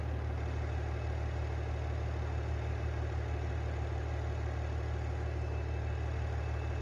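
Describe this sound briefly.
Rebuilt Cummins QSL 8.9 inline-six diesel engine idling steadily on its test run after overhaul.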